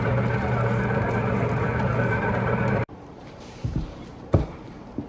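Electric stand mixer motor running steadily as its dough hook kneads bread dough; the hum cuts off abruptly about three seconds in. After it, a few soft knocks of a wooden rolling pin on a wooden board.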